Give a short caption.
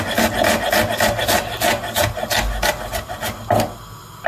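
Chef's knife rapidly chopping onion on a wooden cutting board.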